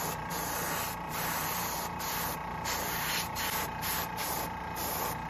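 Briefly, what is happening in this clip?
Airbrush spraying paint in short on-off bursts as the trigger is worked.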